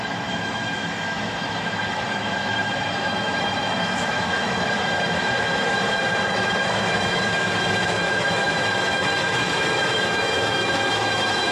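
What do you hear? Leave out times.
Freight train hauled by two E.405 electric locomotives passing through a station.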